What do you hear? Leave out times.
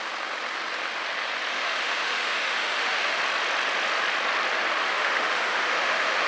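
Light aircraft's piston engine and propeller running at taxi power.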